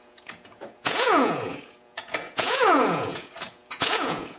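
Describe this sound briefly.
Air impact wrench loosening cylinder head bolts in four short bursts, each trailing off as the motor winds down in pitch.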